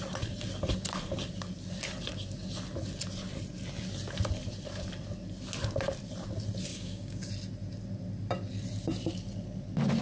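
Liquid egg, sugar and oil batter being stirred by hand in a bowl: soft sloshing with scattered light clicks of the utensil against the bowl, and a sharper knock near the end.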